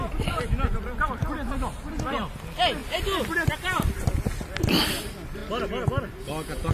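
Footballers' voices calling and shouting across a grass pitch, with a few sharp thuds of a football being kicked.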